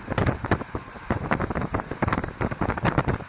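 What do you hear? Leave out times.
Wind buffeting the microphone with rapid, irregular gusts, over the running noise of a moving diesel-hauled passenger train.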